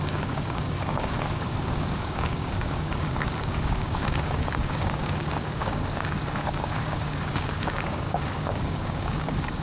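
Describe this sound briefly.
Steady rain.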